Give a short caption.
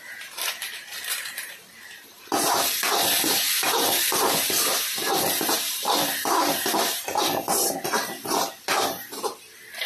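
Steel ladle stirring and scraping frying onion-tomato masala in a metal kadai, with quick clinks of metal on metal over a sizzle.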